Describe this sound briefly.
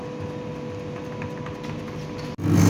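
A quiet steady workshop machine hum.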